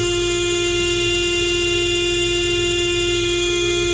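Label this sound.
car horn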